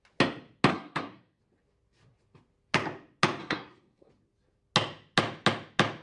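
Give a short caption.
A hand hammer striking a wooden furniture frame in quick groups of three to five sharp blows with short pauses between, about eighteen in all, knocking the mortise-and-tenon joints of a display shelf home during assembly.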